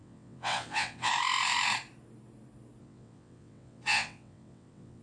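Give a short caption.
Sun conure giving harsh alarm cries, the sound it makes when startled by something.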